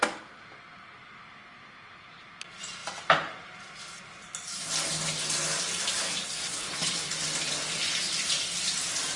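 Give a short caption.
A couple of knocks on the worktop.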